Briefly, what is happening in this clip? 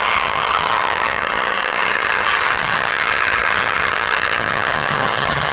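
Embraer Legacy 600 business jet taxiing, its two rear-mounted Rolls-Royce AE 3007 turbofans running with a steady whine that grows slowly louder as the jet comes closer.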